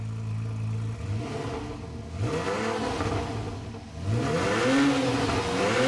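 Car engine idling with a steady hum, then revved up and down again and again, the revs getting louder about two-thirds of the way through.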